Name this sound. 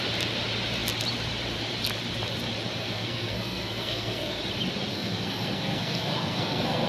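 engine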